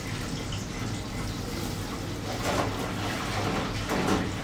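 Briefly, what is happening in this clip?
Restaurant kitchen background.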